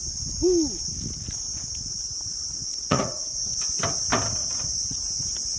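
Steady high-pitched chirring of insects, crickets by their sound. About half a second in there is a short rising-then-falling call, and later a few knocks with a brief ring as a stone is set down on the pot's metal lid.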